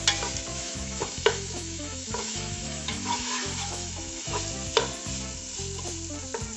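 Beef chunks, onions, mushrooms and yellow pepper sizzling in a nonstick pot while being browned and stirred with a wooden spoon. A few sharp knocks of the spoon against the pan stand out from the sizzle.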